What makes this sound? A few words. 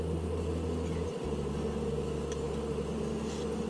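machine hum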